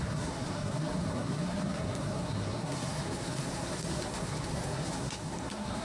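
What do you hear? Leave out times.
Oak-fired chicken rotisserie running: a steady mechanical hum, with a few sharp crackles from the burning oak.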